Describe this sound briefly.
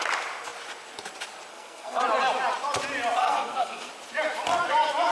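Indistinct voices calling out during a football game, faint and in several stretches.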